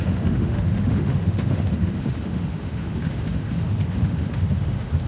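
Footsteps of people walking along a wooden footbridge and forest trail, over a low, uneven rumble on the microphone.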